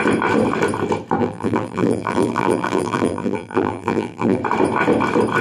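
Pestle pounding peanut chutney paste in a heavy stone mortar: a quick, steady run of dull knocks, several a second.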